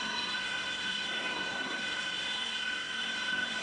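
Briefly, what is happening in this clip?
Steady drone of a Piper Seneca's twin piston engines and propellers in flight, with a warning horn sounding continuously as a high, unwavering tone. It is the landing-gear warning horn, set off because the right throttle is pulled back too far; a little more right throttle silences it.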